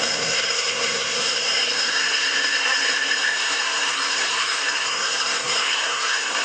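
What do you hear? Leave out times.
A lathe duplicator's cutter shaving a spinning walnut blank as it follows the template from the center outward, over the steady hum of the lathe.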